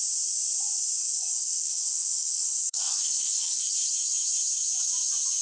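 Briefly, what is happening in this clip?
A steady, high-pitched insect chorus with faint, distant voices murmuring underneath.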